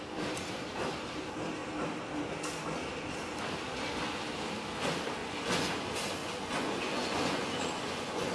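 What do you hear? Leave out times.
Diesel locomotive moving slowly through the station.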